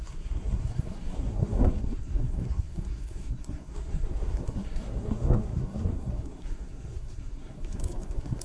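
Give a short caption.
Wind rumbling on the camera microphone outdoors, with footsteps scuffing in loose sand and a couple of louder thumps early on.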